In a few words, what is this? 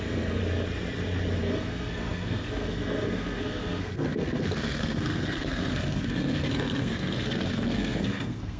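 toy motor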